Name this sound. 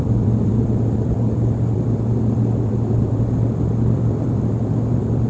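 ambient rumble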